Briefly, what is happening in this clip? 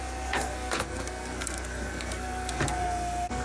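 Firewood processor running: a steady engine drone with a hydraulic tone that dips in pitch and recovers several times as the machine takes load.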